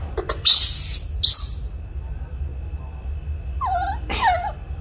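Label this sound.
monkey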